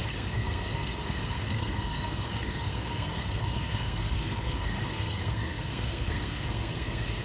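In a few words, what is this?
insect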